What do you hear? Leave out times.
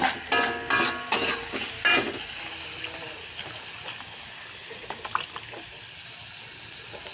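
Metal spatula scraping and knocking against an aluminium wok as spice paste is stirred, in scattered strokes.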